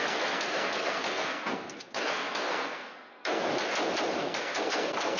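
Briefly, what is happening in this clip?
AR-style rifle firing rapidly in an indoor range, each shot trailed by room echo. A few shots come first.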